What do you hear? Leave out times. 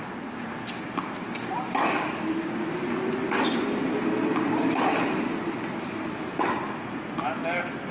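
Tennis balls struck by rackets in a baseline rally on a hard court.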